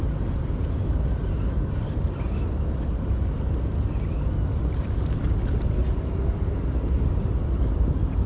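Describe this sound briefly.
Wind buffeting the microphone, a steady low rumble.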